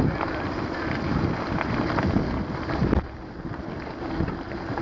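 Wind buffeting the microphone of a camera on a moving mountain bike, over the rumble of tyres rolling on a gravel track. It eases for about a second a little past halfway.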